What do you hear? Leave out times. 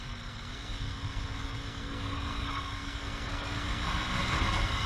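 2009 Yamaha R1's crossplane inline-four through a full Akrapovic exhaust, heard from on the bike: the engine note sinks slowly as the bike slows.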